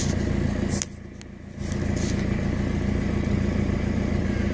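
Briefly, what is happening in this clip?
A vehicle engine idling steadily, with two short dropouts.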